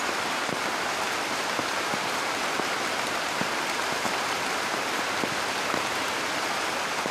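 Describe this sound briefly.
Rain falling on the leaves of the Amazon rainforest canopy.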